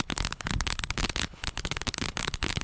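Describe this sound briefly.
Two firework volcano fountains spraying sparks.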